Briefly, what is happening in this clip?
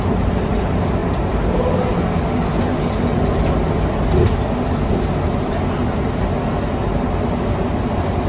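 Cabin noise of a Scania K320UA articulated bus under way, its rear-mounted diesel engine running with steady road rumble.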